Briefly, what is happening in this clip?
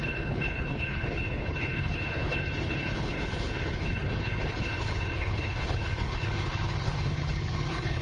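Level-crossing warning bell ringing steadily as a freight train approaches.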